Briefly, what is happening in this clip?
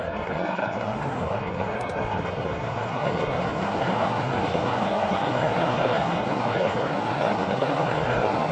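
Freight train of covered hopper wagons rolling across a steel truss railway bridge.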